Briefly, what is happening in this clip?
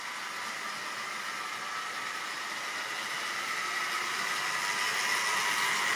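Model railway train running on the layout's track, a steady whirring whine of its small electric motor and wheels on the rails.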